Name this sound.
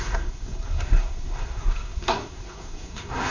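door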